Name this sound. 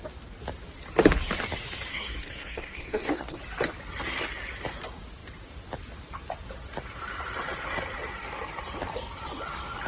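insects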